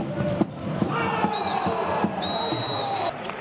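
Futsal ball being kicked and bouncing on an indoor court, a string of sharp hits, with players and bench shouting.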